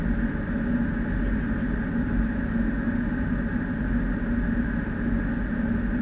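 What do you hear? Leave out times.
Steady low drone of a Cessna 208B Caravan's PT6A turboprop engine and propeller, heard inside the cockpit in flight.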